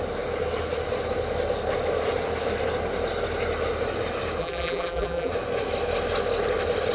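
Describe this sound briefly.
A large container ship's machinery droning steadily as the ship passes close by.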